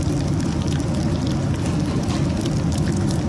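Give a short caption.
Panch phoron and dried red chillies sizzling in hot mustard oil in a stainless steel pan.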